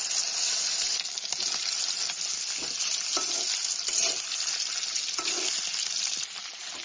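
Cornflour-marinated chicken pieces sizzling in hot oil in a wok, a steady hiss, while a metal spatula stirs them. The spatula gives occasional short scrapes and knocks against the pan.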